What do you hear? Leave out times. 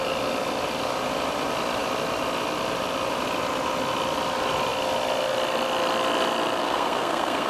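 Appion G5 Twin refrigerant recovery machine running under load, its twin-cylinder compressor and motor giving a steady hum with a constant pitched whine as it pulls refrigerant into the recovery tank.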